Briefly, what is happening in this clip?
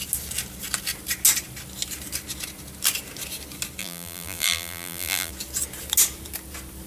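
Scattered sharp clicks and light crinkling from a laptop hard drive's thin metal cage and foil tape being handled and pried by hand.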